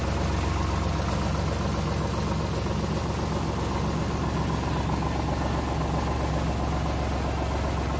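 Eicher 485 tractor's 45 hp three-cylinder diesel engine running steadily at idle.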